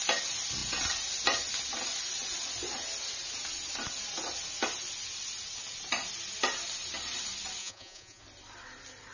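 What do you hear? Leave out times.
Chopped vegetables sizzling in hot oil in a frying pan while a metal spatula stirs and scrapes, with short clicks as it hits the pan.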